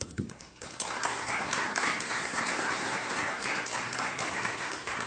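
An audience applauding: a few scattered claps, then steady applause from about a second in.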